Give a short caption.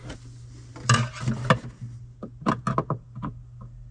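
Scattered clicks, taps and light knocks of hands and a screwdriver working among plastic tractor cab panels.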